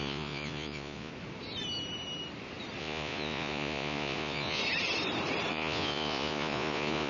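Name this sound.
ocean waves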